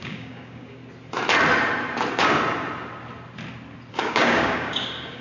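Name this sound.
squash ball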